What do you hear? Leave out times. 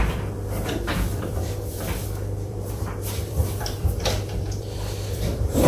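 Scattered knocks and bumps as a wooden bowl is seated and nudged into centre on a wood lathe.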